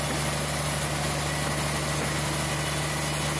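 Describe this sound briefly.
Sawmill band saw and its drive motor running with a steady, unchanging hum, with a few faint clicks.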